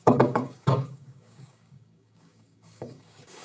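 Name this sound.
drill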